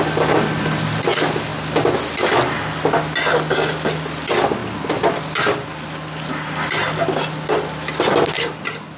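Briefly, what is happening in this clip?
A metal spatula scraping and clinking against an aluminium kadai as radish leaves with tomato and garlic are stirred while frying, with a light sizzle underneath.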